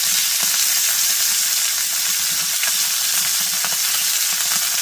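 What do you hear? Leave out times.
Small whole fish frying in hot oil in a pan over a wood fire: a loud, steady sizzle.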